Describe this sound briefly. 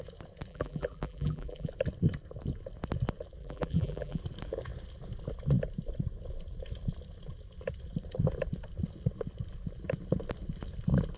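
Underwater sound heard through a submerged camera.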